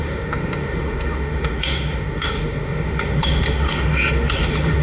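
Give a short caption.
A spoon clinking and scraping against a bowl as cream is spooned into cooled custard: irregular light clicks.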